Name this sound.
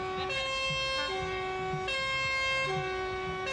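truck horn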